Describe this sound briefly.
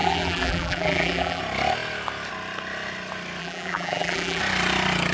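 Small motorcycle engine revved up and down again and again, its pitch rising and falling in several surges of throttle as the bike is lifted into wheelies.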